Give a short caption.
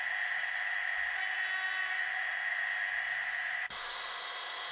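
A DCC sound decoder's Class 57 diesel locomotive engine sound plays through a miniature model-railway speaker, running steadily with almost no bass.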